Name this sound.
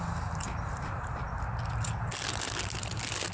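chip bag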